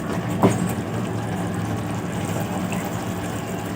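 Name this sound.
spoon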